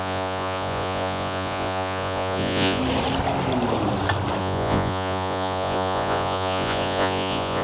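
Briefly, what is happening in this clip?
Shallow creek running steadily over rocks, a soft continuous trickling rush.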